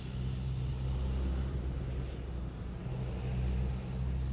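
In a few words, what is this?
vehicle engine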